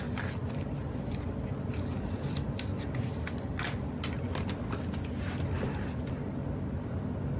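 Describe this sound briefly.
Scissors snipping a sticker sheet, with paper rustling and scattered small clicks.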